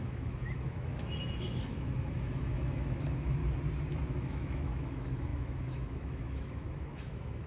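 Steady low rumble of road traffic, with faint scattered ticks and a brief high-pitched squeal about a second in.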